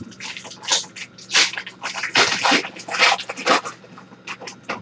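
Hockey card pack wrapper crinkling and tearing as it is ripped open by hand: a quick run of irregular rustles and crackles for about four seconds, then a few faint ticks.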